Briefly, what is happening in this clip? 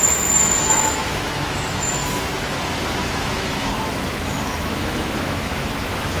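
Road traffic at a railroad crossing: car and pickup engines pulling away, their pitch rising and falling as they speed up, over a steady low rumble.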